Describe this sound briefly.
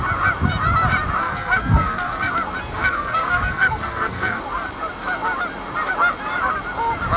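A large flock of geese honking continuously, many overlapping calls at once. A few low rumbles come through.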